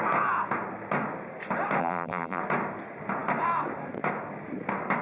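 Swords clashing in a staged historical sword fight: a string of sharp, irregular metallic strikes, several a second, over the murmur of a watching crowd.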